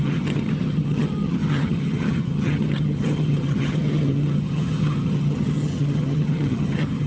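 Dirt bikes running on a motocross track, a steady low mass of engine noise with no single bike standing out.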